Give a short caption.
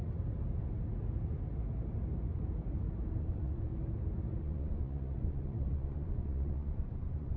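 Steady road and engine noise of a car at highway speed, heard from inside the cabin, with a deep continuous rumble, while driving through a road tunnel.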